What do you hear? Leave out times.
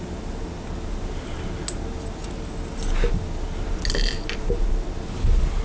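Small scattered clicks and taps of steel tweezers against a brass lock plug and its pins.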